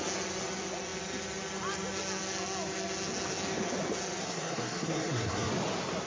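A steady, even mechanical drone like an idling engine runs throughout, with indistinct voices talking over it, a little louder about four and a half to five and a half seconds in.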